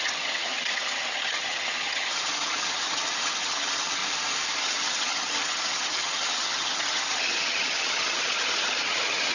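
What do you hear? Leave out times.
Stir-fry of bitter melon, tofu and bean sprouts sizzling in a hot wok, with a wooden spatula scraping and knocking against the pan as it is tossed.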